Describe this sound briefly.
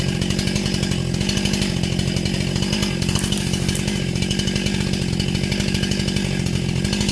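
Two-stroke chainsaw running steadily at one even pitch, not revving.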